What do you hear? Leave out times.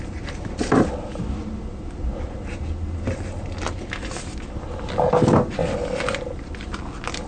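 Baking paper rustling and crinkling as strips of puff pastry are peeled off it, with scattered small clicks and a few sharper knocks on the worktop.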